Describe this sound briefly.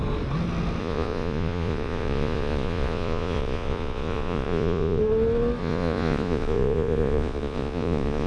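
Triumph Street Triple 765 RS's 765cc inline-three engine under way, over a steady rush of noise.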